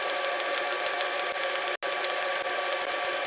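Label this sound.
welding arc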